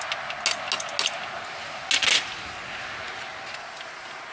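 Clacks and clinks of a metal wind turbine hub and blades being handled and set down on a glass tabletop: three knocks about a second in, then a louder double clatter a little past two seconds.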